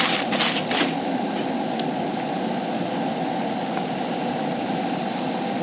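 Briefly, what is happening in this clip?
French fries deep-frying in a skillet of oil on a camp stove, a steady sizzle throughout.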